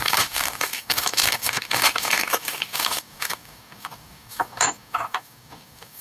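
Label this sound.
felt wiper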